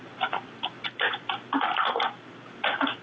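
Computer keyboard being typed on, picked up by a participant's open microphone on a video call: irregular clusters of quick keystroke clicks, sounding thin through the call audio.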